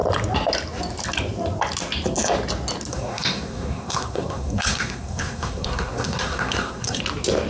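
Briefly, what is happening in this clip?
Two children eating Magnum ice-cream bars close to the microphone: licking, biting and chewing make irregular wet smacks and clicks.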